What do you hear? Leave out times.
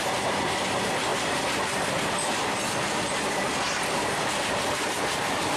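Loaded open-top freight wagons passing close at speed, a steady rumble and clatter of wheels on rail.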